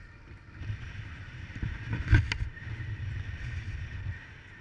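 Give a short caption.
Wind rushing over the microphone of a camera on a paraglider pilot in flight. The hiss swells and fades.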